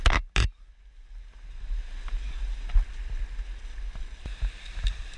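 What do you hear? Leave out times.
Close handling noise of clothing and a backpack rubbing against the camera, with many irregular sharp clicks and knocks from buckles and climbing gear, over a steady low rumble on the microphone.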